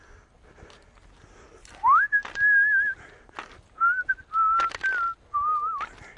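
A person whistling a few held, wavering notes, the first sliding up into a high note about one and a half seconds in, then several slightly lower notes with short breaks. Under it, sharp knocks and rattles of a mountain bike riding over a rough woodland trail.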